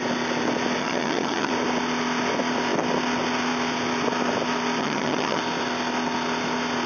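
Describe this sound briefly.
Small outboard motor on an inflatable dinghy running at speed while towing a tube, a steady drone with wind on the microphone.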